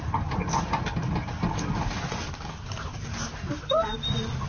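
Plastic hamster exercise wheel spinning under a running dwarf hamster: a steady low rumble with light, rapid pattering clicks of its feet and the wheel. About four seconds in, a brief chirp-like call cuts in.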